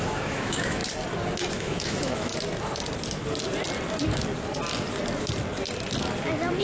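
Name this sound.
spray can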